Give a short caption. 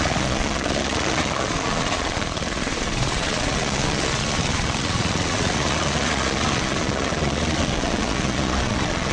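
Military helicopters' rotors and turbine engines running loud and steady.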